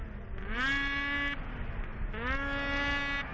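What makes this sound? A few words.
snowmobile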